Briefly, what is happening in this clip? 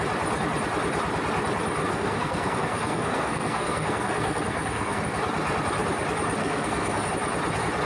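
Mobile rice mill running: the engine and belt-driven huller make a steady, loud mechanical din with a fast rattling rhythm and a steady high whine over it.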